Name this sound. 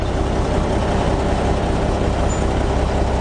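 truck engine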